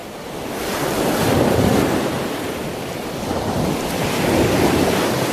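Ocean surf: a wash of waves that fades in and swells twice, about one and a half seconds in and again about four and a half seconds in.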